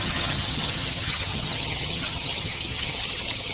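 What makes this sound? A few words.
running water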